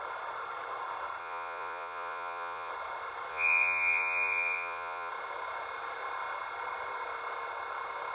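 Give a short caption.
Sound decoder of a standing H0 model electric locomotive: a steady electric hum and hiss.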